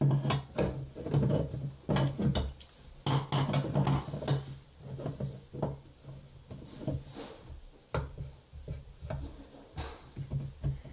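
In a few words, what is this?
wrench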